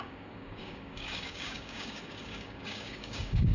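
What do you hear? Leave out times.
Handling noise from a fishing rod turned in the hands.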